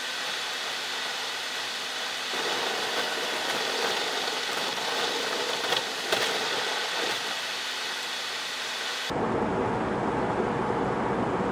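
Steady rushing road noise of a car being driven, tyres and wind, with a couple of faint clicks about five and a half seconds in. Near the end it switches abruptly to a lower, fuller rumble.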